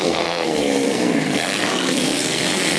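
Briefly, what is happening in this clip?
Several modified 125cc four-stroke underbone motorcycle engines revving hard and overlapping, their pitch rising and falling again and again with throttle and gear changes.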